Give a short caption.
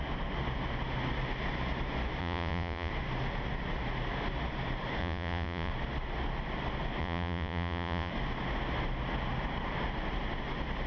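Steady rush of air through a vertical wind tunnel's flight chamber, the airflow that holds the body-flyers up.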